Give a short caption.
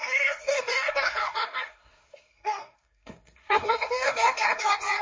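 Young girls laughing hard in several bursts with short pauses.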